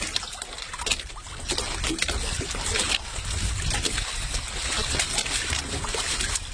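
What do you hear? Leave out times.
Wind buffeting the microphone aboard a fishing boat at sea, over a steady low rumble with gusty surges throughout.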